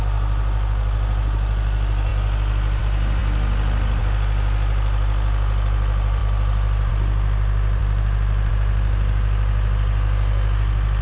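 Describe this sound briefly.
An engine running steadily at constant speed with a loud, deep hum.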